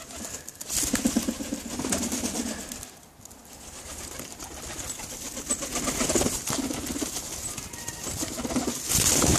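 Feral rock pigeons cooing, low coos about a second in and again about six seconds in, with light pecking taps at seed. Near the end comes a loud burst of wing fluttering close by, the loudest sound.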